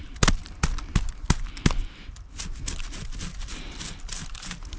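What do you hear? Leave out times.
Footsteps crunching and snapping through dry leaves and twigs in an irregular series of sharp crackles.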